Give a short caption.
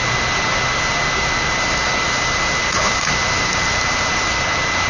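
Steady hiss with a constant thin high whine, the self-noise of a low-quality recording setup.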